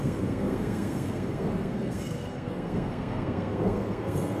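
CRH high-speed-type electric multiple-unit train moving along the track with a steady low rumble, with brief high-pitched squeals about two seconds in and again near the end.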